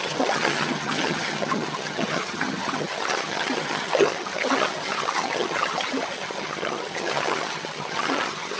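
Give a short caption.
Sea water splashing and sloshing irregularly as someone wades through the shallows, over a steady wash of small waves with some wind on the microphone.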